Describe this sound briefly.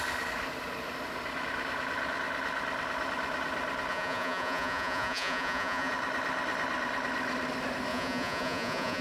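Scania R500 tractor-trailer's V8 diesel running as the truck creeps closer at low speed.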